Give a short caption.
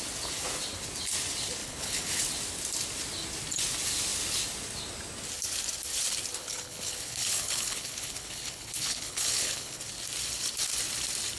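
Irregular sharp snaps, clicks and rustles, like twigs and leaves being handled, over a steady outdoor background.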